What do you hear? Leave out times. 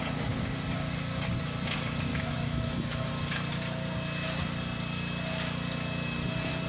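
Grillo G85d two-wheel tractor's engine running steadily under load while its front angle blade pushes and spreads compost.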